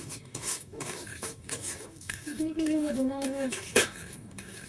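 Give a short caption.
Fingers rolling small pieces of flour dough against a carved wooden board: a continuous run of quick scratching, rubbing clicks.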